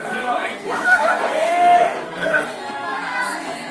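Crowd chatter: many voices talking over one another at once, with one drawn-out call about halfway through.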